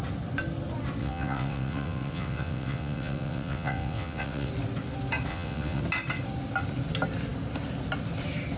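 Creamy tomato sauce simmering and sizzling in a pan while shredded chicken is slid in off a ceramic plate and stirred through with a spatula. Scattered clicks and scrapes of the plate and spatula against the pan, the sharpest about two-thirds of the way through.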